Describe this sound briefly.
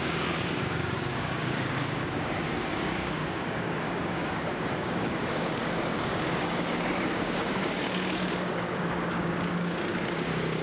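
Busy road traffic.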